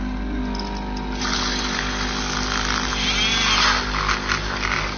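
Handheld electric milk frother whisking milk in a stainless steel jug: a small motor's steady whir, joined about one and a half seconds in by a frothing hiss that is loudest in the middle.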